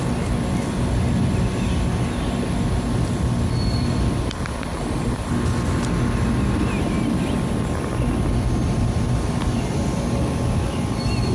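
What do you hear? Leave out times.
Steady low rumbling background noise, with a few brief faint high chirps and a couple of clicks.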